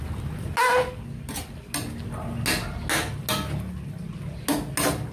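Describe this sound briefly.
Metal ladle stirring vegetables in a metal wok, scraping and knocking against the pan about a dozen times.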